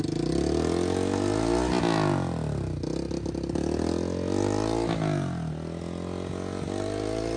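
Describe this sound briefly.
Bajaj Pulsar N160's single-cylinder engine revved several times through a dual pair of free-flowing Akrapovic-style slip-on silencers with the dB killers removed, the pitch climbing and dropping back with each blip. Very loud, with a deep bass.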